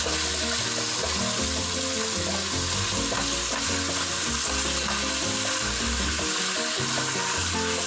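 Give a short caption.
Chicken pieces sizzling steadily in hot oil with onion, garlic and ginger as they are browned, stirred and turned with a spatula, with scattered light clicks and scrapes against the pan.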